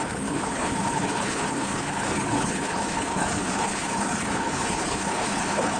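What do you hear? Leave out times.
Small single-cylinder petrol engine driving a D-Veron grass and dry-leaf grinder, running steadily at speed while dry leaves and cogon grass are fed in and shredded.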